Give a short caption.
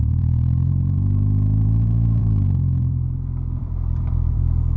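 2010 Ford Fusion's 2.5-litre four-cylinder engine running through a custom exhaust, heard at the tailpipes while driving.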